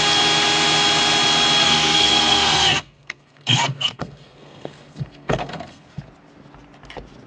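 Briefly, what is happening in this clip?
Milwaukee cordless drill driving a windshield wire-out winder, pulling the cutting wire through the windshield's urethane.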